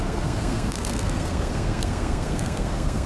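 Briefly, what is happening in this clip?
Steady low rumbling noise like wind buffeting a microphone, with a few faint scattered clicks.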